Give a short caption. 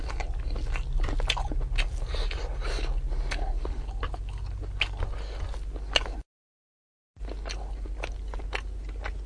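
Close-up chewing and biting of chicken and rice eaten by hand, with crunchy bites and small wet clicks, over a steady low hum.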